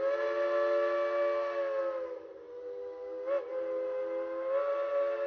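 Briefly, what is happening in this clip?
Narrow-gauge steam locomotive whistle blowing long blasts, a chord of several notes at once that swells and eases in pitch as the valve is worked.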